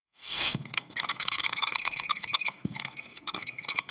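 A brief whoosh about half a second in, then a dry-erase marker squeaking on a whiteboard in quick short strokes as it writes, with a short break just before three seconds.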